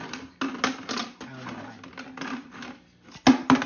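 Plastic bucket being handled and turned, giving irregular knocks, clicks and rattles, with a loud cluster of knocks near the end, over a steady low hum.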